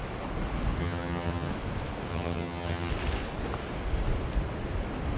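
Sea waves washing against a rocky shore, one wash swelling about two and a half seconds in, with wind buffeting the microphone.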